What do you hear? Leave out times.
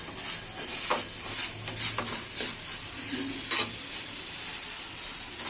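Metal spatula stirring dry split moong dal roasting in a metal kadai: the lentils rustle and scrape against the pan.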